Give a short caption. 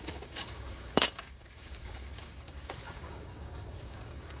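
Sharp clicks and knocks from parts being handled inside a stripped car door's inner panel, at the window regulator.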